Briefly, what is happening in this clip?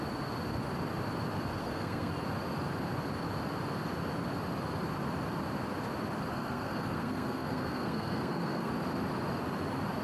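Steady ambient noise: a low rumble and hiss with a faint steady high tone above it, and no firework bursts.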